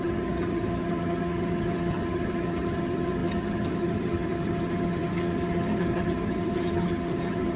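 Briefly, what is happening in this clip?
Battered fish fillet pieces sizzling in shallow hot oil in a frying pan, with scattered small pops and crackles, over a steady low hum.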